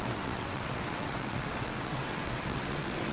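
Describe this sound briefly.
Steady outdoor wash of city traffic noise mixed with wind, with no distinct events.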